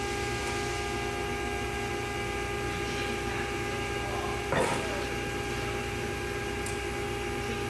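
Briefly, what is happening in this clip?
Roper Whitney AB1014K CNC sheet-metal folder running: a steady mechanical hum from its drive.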